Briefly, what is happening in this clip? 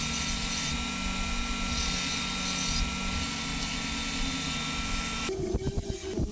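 Benchtop combination belt and disc sander running steadily, its motor whirring with a constant whine.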